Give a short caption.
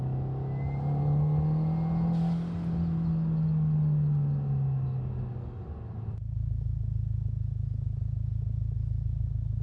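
Subaru WRX (2022 on) turbocharged 2.4-litre flat-four through a Noble 3-inch stainless quad-tip cat-back exhaust with straight-through mufflers, heard from inside the cabin as it pulls.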